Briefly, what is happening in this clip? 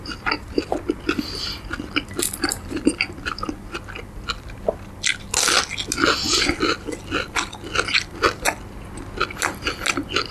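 Close-miked eating sounds: a person biting and chewing crunchy food.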